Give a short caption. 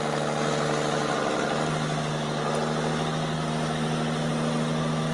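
Heavy farm machinery engines running.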